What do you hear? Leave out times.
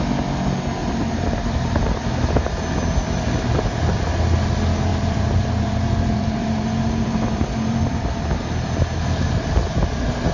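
Can-Am side-by-side engine running at road speed, heard from inside the open cab with wind and tyre rush; the engine note rises and eases a little with throttle.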